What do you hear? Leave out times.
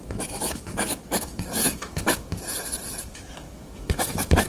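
Ballpoint pen drawing on paper.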